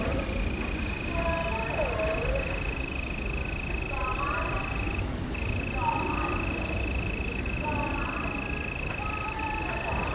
Nangang Park, Taipei - Nangang Park
The park's natural sound, Distant sound truck broadcasting, Aircraft flying through, Rode NT4+Zoom H4n